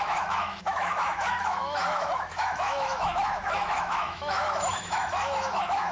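Two small dogs barking and yapping excitedly at a man, with rapid, overlapping high-pitched barks that keep on throughout.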